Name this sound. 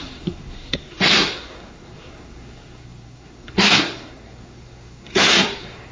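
dog sneeze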